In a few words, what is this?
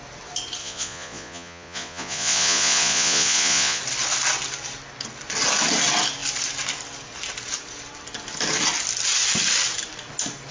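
scraping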